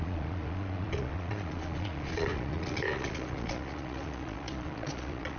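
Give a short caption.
Glass bowl set down on a wooden cutting board.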